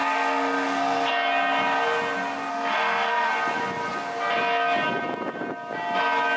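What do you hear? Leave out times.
Four church bells ringing together in a continuous peal, their strikes overlapping and each tone ringing on long after it is struck.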